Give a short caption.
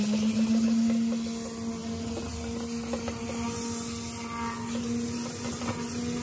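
Car-detailing hot-water extractor machine: a motor runs.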